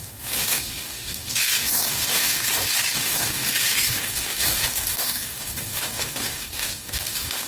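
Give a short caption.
Leafy branches of a phak wan tree rustling and crackling as young shoots are plucked off by hand, among dry bamboo.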